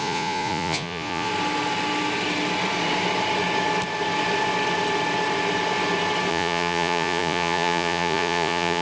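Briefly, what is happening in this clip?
Metal-working lathe running under power, with a steady mechanical whine from its drive and gears, while the single-point tool takes a pass on a 7/8-inch UNF thread.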